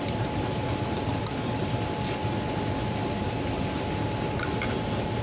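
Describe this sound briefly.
Steady outdoor street background noise with a constant faint hum, broken only by a few light clicks.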